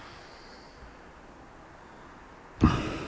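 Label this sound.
breath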